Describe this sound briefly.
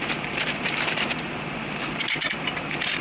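Metal hardware clinking and rattling as the planer's steel mobile stand is assembled: scattered sharp clicks and jangles of bolts, nuts and parts being handled, over a steady low hum.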